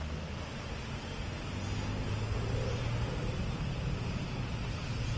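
Low steady rumble of wind on the microphone with a faint engine drone underneath, growing louder toward the end.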